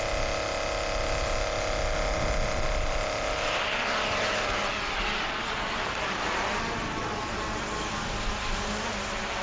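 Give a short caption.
Small electric spray pump whirring steadily.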